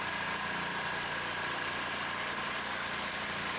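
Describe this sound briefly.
Pontoon boat's outboard motor running steadily, a few steady tones over an even hiss.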